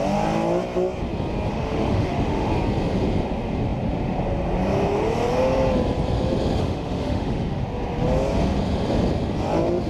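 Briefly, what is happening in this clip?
2008 Nissan 350Z HR's 3.5-litre V6 revving up and falling back again and again as the car accelerates and slows between cones on an autocross course, over a steady rush of noise.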